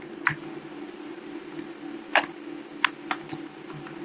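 A few sparse computer keyboard keystrokes, three or four separate clicks, over near silence.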